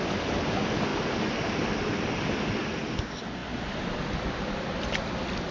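Steady rush of water pouring over a spillway, with a couple of faint ticks about three and five seconds in.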